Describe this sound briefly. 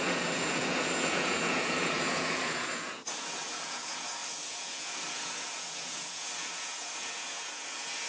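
Sandblasting gun hissing steadily inside a blast cabinet, stripping paint and rust from a stamped-steel toy plane part.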